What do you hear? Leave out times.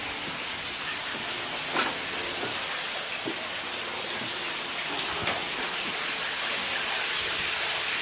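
Steady rush of flowing water that grows slowly louder, with a few faint knocks.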